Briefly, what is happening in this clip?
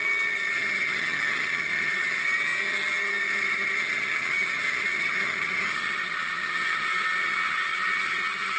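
Lawn tractor engine running at speed through a tall vertical exhaust stack, a steady high motor note.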